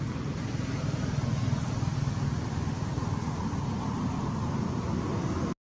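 Steady outdoor background rumble and hiss with no clear pitch, cutting off abruptly to silence near the end.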